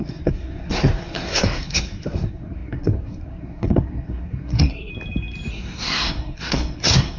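Cordless drill-driver driving screws into wooden slats in short spurts, with a motor whine about four and a half seconds in. Knocks and clatter of the wood and bits come in between.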